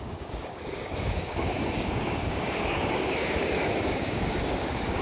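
Sea surf breaking and washing up a sand and gravel shore, swelling louder about a second in, with wind buffeting the microphone.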